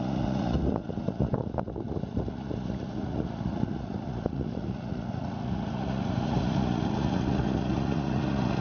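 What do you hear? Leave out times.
Husqvarna ride-on lawn mower running steadily while cutting grass, its engine growing louder as it approaches. A few sharp knocks stand out over the engine.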